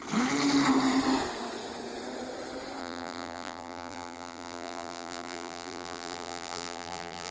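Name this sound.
RC boat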